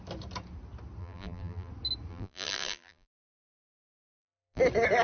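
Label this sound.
camera shutter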